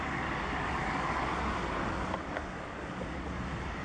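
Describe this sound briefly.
Road traffic noise on a city street.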